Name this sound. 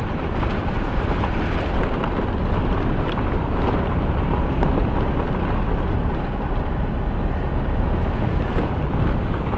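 vehicle road noise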